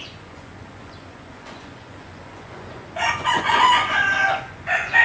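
A rooster crowing once, starting about three seconds in, a loud call of about a second and a half that ends in a short final note.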